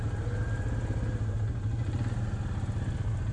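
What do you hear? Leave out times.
Can-Am Outlander XMR 570 ATV's V-twin engine running steadily at low revs as it crawls along the trail, with small rises in pitch.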